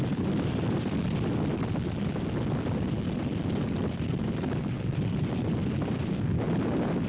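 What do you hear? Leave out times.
Freefall wind rushing over the microphone of a camera falling with a tandem skydive: a steady, unbroken rush of noise that holds the same level throughout.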